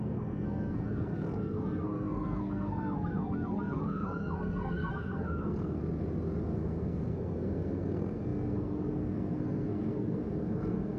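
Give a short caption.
Sportbike engines running steadily as a group of motorcycles cruises, heard from the rider's own bike.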